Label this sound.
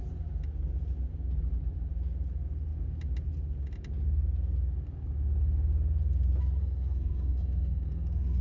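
vehicle engine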